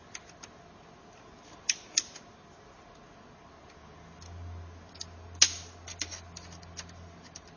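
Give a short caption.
Plastic clip tabs of a laptop LCD screen's front bezel snapping loose as the bezel is pried off with a flathead screwdriver: a scattered string of sharp snaps and clicks.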